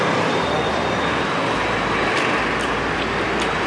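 Steady urban street background with road traffic noise: an even hum of passing vehicles with no single distinct event.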